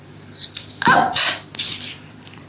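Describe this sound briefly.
Soft rustling and tapping of cardboard toilet-roll strips being handled and pressed together.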